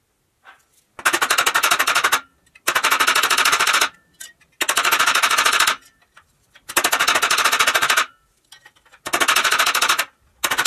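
A hammer tapping the pressed-steel cab of a toy truck, in six bursts of very fast metallic taps, each about a second long, with short pauses between.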